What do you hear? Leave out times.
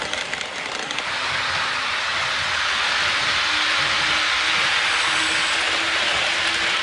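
HO scale model train rolling along the track: a steady hiss of wheels on the rails over a faint motor hum.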